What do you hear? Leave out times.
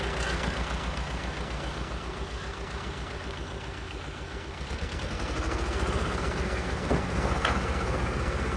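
John Deere 310G backhoe's diesel engine running.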